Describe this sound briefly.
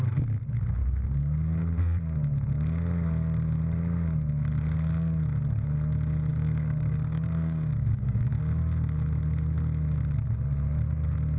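Jet ski engine running, its pitch rising and falling as the throttle is worked, with water rushing and splashing.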